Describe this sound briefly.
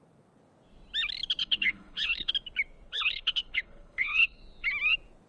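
Gray catbird singing a string of separate phrases with short pauses between them, imitating other birds.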